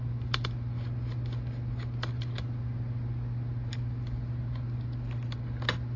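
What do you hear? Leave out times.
Scattered small clicks and taps of a precision screwdriver and tiny screws against the aluminium laptop chassis and logic board during disassembly.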